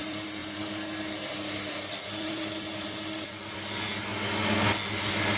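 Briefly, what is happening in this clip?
Tool post grinder driven by a 775 DC hobby motor through a belt, its thin abrasive wheel grinding into induction-hardened steel turning in the lathe: a steady motor whine with the hiss of the wheel on the steel.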